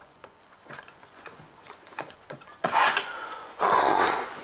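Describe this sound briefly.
Hard breathing and straining exhalations from a man heaving on a long extendable ratchet against a tight motorcycle clutch nut.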